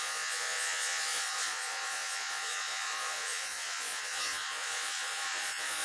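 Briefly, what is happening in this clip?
Corded electric angle grinder grinding on steel angle iron: a loud, steady, high grinding noise over the whine of its motor.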